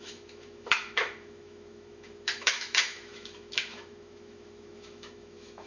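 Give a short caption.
A cardboard candy box being opened and a chocolate cross taken out of its wrapping.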